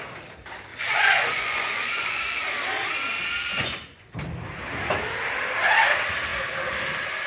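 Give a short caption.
FRC competition robot's electric drive motors whining, the pitch rising and falling again and again as the robot speeds up and slows down.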